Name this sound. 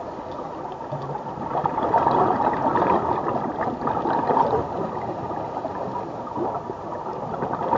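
scuba bubbles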